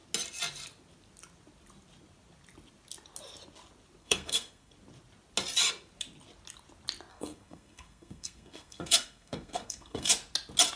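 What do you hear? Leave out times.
Steel spoon clinking and scraping against a stainless-steel plate as chickpea curry is scooped up, in irregular sharp clinks, with close-up chewing between them.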